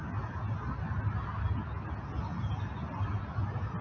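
Outdoor field ambience: a steady low wind rumble on the microphone with a faint haze of distant bird calls.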